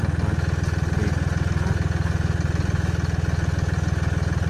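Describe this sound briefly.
Valtra tractor's diesel engine running steadily while it pulls a two-disc plough through the soil.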